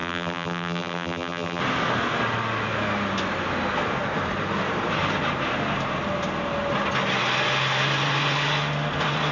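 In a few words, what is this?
race car engine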